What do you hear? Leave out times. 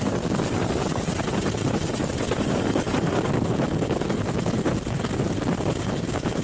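UH-1 Huey helicopter in flight, heard from inside the cabin with the doors open: a steady loud rotor and engine rumble with wind rushing past.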